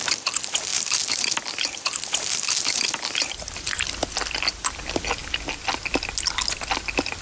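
Close-miked ASMR chewing of chewy Korean rice cakes in spicy tteokbokki sauce: wet, sticky mouth sounds with many small clicks and smacks, going on to fish cake near the end.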